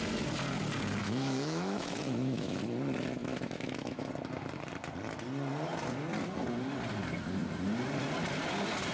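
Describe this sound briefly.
Mitsubishi Lancer Evo IX rally car's turbocharged four-cylinder engine revving up and down as it brakes and accelerates through a tight chicane.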